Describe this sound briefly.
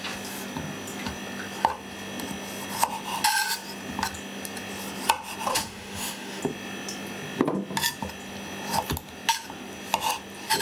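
Kitchen prep sounds: a knife tapping and scraping on a wooden cutting board among diced red onion.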